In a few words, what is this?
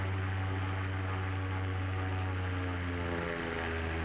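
aircraft engine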